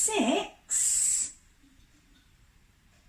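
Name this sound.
woman's voice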